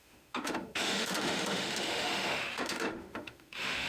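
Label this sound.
power drill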